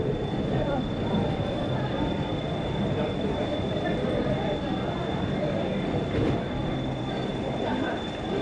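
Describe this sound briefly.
Wooden roller coaster train rolling slowly through the brake section into the station.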